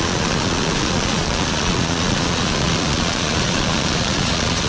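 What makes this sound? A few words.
waterfall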